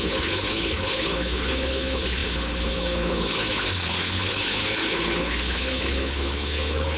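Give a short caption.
Tuned VAZ car engine running hard at high revs on a chassis dynamometer.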